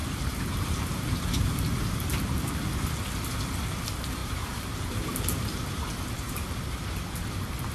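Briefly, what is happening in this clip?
Steady rain falling, a continuous hiss with a low rumble beneath and many small ticks of drops.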